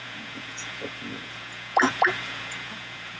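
Skype's incoming-call ringtone: two quick rising bloops, about a quarter second apart, about one and a half seconds in.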